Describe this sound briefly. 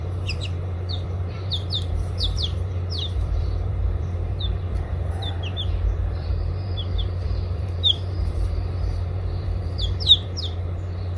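Young chicks peeping in short, high chirps, scattered and now and then bunched into quick runs, over a steady low hum.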